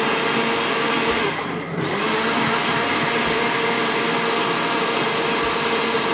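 Countertop blender motor running steadily, blending a banana milkshake; its pitch and level dip briefly about one and a half seconds in.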